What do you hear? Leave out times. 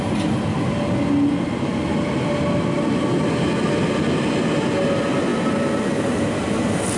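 Double-deck electric train pulling out of an underground station.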